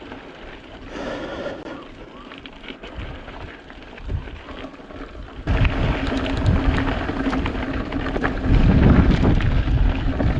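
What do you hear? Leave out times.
Mountain bike riding on rough ground heard through an action camera's microphone.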